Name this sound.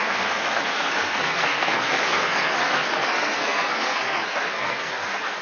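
applause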